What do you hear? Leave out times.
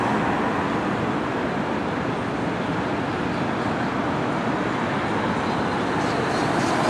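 Steady street traffic.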